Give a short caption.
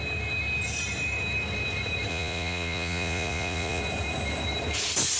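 Coaches of an express train rolling slowly past a platform as it pulls into the station. There is a steady low rumble and a constant high squeal from the wheels under braking.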